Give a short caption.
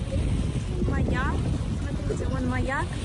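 Wind noise on the microphone with a steady low rumble aboard a moving boat on a lake.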